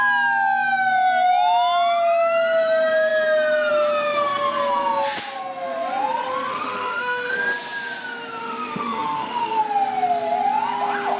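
Fire engine sirens: a wail rising and falling about every four and a half seconds over a steady tone that slowly drops in pitch, with two short hisses in the middle and a quick yelp near the end.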